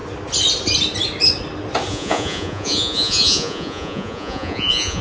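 Short bird-like chirps in several quick clusters over a steady low hum.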